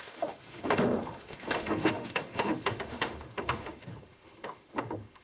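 A hooked fish thrashing and splashing at the water's surface beside the boat: a rapid, irregular run of splashes for about four seconds, then a few scattered splashes near the end.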